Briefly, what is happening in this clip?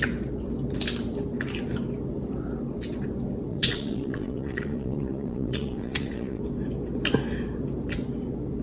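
Wet, close-up eating sounds: chewing, lip smacks and sucking on seafood-boil shellfish in butter sauce, with irregular short clicks and squishes as fingers pick through the food in a glass bowl, over a low steady hum.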